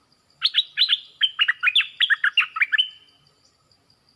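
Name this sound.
songbird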